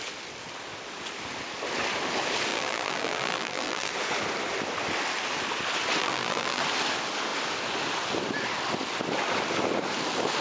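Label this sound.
ocean waves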